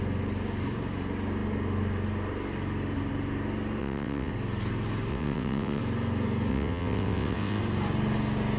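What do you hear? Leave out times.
Petrol walk-behind lawn mower engine running steadily under load while cutting grass.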